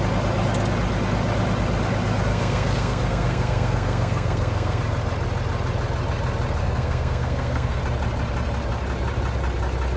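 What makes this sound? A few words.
truck engine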